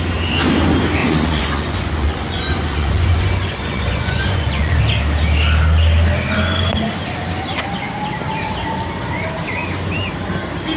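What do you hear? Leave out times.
Small birds chirping repeatedly over steady outdoor background noise.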